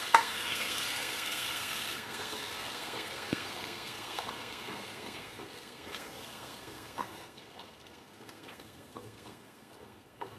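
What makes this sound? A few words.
frying food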